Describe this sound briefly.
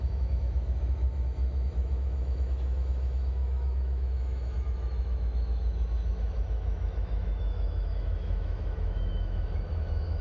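CN diesel freight locomotives rumbling past at close range, with a heavy low engine drone throughout.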